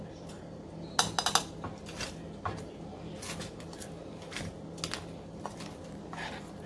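Metal tongs clinking against a stainless steel pot while chicken wings are dipped in buffalo sauce. A quick cluster of clinks comes about half a second in, followed by scattered single taps, over a faint steady hum.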